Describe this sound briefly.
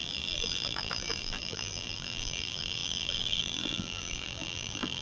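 Night insect chorus of crickets.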